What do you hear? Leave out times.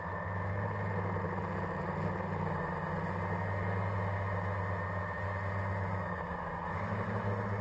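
Quadcopter's electric motors and propellers droning steadily, heard from the GoPro mounted on it, the pitch dipping briefly a few times as the throttle changes.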